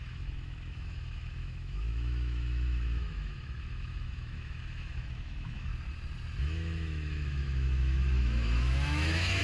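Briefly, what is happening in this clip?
Suzuki GSX-R 1000's inline-four engine heard from the rider's seat.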